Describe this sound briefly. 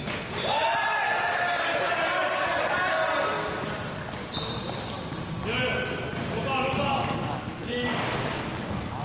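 Basketball being played in a large, echoing indoor hall: the ball bouncing on the court, a couple of short, high sneaker squeaks, and players' voices and calls throughout.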